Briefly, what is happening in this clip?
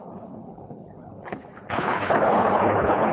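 Horses galloping on dirt.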